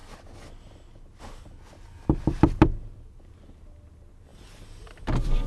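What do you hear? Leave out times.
Car sounds heard from inside the cabin.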